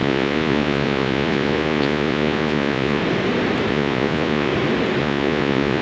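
Mountain stream running: a steady, even rush of water.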